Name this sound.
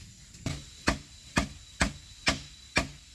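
hammering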